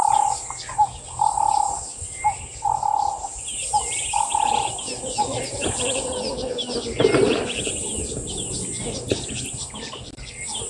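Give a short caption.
Bushveld ambience of many small birds chirping, with a steady high insect drone underneath.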